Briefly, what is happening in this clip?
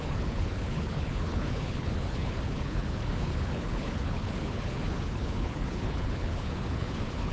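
Rushing white water of a mountain river and waterfall pouring over rocks.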